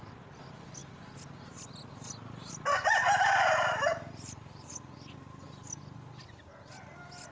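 A rooster crows once, about two and a half seconds in, for just over a second; it is the loudest sound. Short high bird chirps repeat throughout.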